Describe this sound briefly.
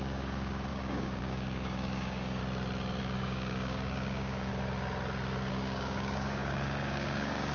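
Sonalika DI 35 tractor's diesel engine running hard at a steady speed under heavy load while dragging a disc harrow through soft soil.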